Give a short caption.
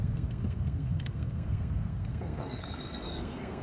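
Wind rumbling on the microphone.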